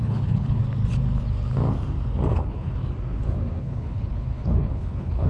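Steady low rumble of a motor vehicle engine, with a few short, brief sounds over it.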